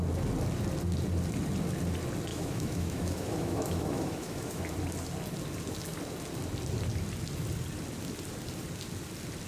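Heavy rain falling, with scattered raindrop ticks and a low rumble of thunder that fades out over the first half.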